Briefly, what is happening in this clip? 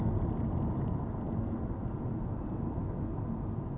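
Car engine and road noise heard from inside the cabin as the car pulls away from a stop.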